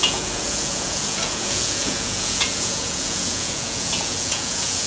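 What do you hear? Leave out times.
Food sizzling in a hot wok over a gas flame while a long-handled steel ladle stirs and scrapes it, with a few sharp clinks of the ladle against the wok.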